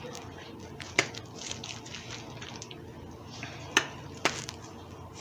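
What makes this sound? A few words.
clicks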